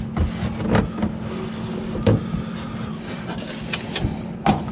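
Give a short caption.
Handling noise from a foam RC jet model being turned over on the workbench: scattered clicks, knocks and rubbing of foam and plastic parts.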